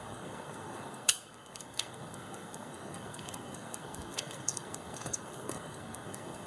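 Light clicks and taps of a gold hunter-case pocket watch being handled, its front lid swung shut, over a faint steady hiss. The sharpest click comes about a second in, with a few lighter ones scattered through the rest.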